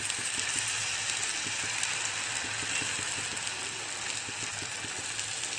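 Rice-flour cheela batter sizzling steadily in an oiled nonstick pan over a low gas flame.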